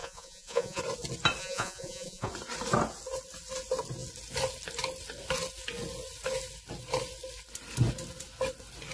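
Chopped onions sizzling in hot oil in an enameled cast-iron Dutch oven, stirred with a wooden spatula that scrapes and knocks against the pot many times.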